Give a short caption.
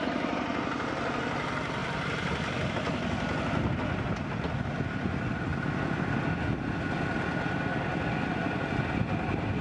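Two-wheel walking tractor's single-cylinder diesel engine running steadily with a fast chugging beat as it pulls a loaded trailer of rice sacks along a dirt road.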